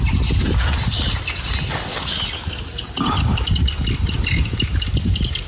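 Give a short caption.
A flock of swiftlets twittering with dense, rapid high chirps.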